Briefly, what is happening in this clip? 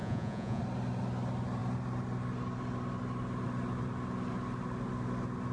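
Single piston engine and propeller of a light aircraft in cruise, heard inside the cabin as a loud, steady drone.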